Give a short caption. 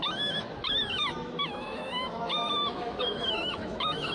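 Dog whining.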